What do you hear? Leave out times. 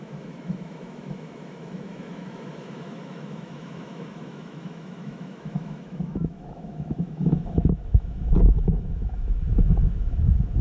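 Steady hiss of ocean surf and wind.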